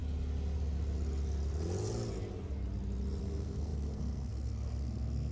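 Ferrari 348's mid-mounted V8 running at low revs as the car passes close by and pulls away slowly. A brief rev rises and falls about two seconds in.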